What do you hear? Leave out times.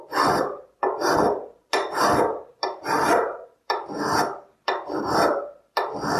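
Flat hand file rasping across the threaded filler fitting of a Hähnel 3 blowtorch's metal tank, filing off surface imperfections: a few short strokes.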